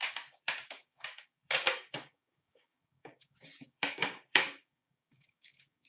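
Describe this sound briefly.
Hands handling metal trading-card tins and their packaging: a string of short rustles, scrapes and light knocks, coming in clusters with brief pauses.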